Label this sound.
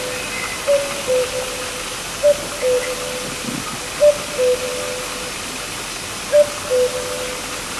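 bird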